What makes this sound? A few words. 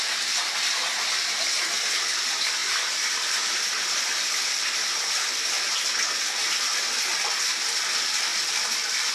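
waterfall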